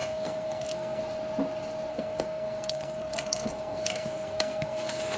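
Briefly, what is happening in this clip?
A person eating with his hands from a plate: scattered sharp clicks of chewing, mouth sounds and fingers against the plate, over a constant steady tone.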